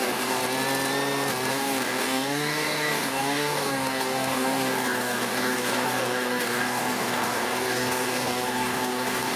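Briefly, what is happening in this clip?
Husqvarna 125BV blower-vacuum's small two-stroke engine running steadily at full throttle in vacuum mode, sucking fallen leaves up its intake tube.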